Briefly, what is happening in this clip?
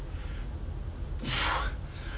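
A man breathing hard during bent-over reverse flys.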